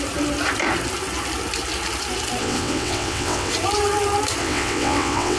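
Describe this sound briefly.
Chicken and chopped onion frying in oil in a stainless steel pot: a steady, quiet sizzle.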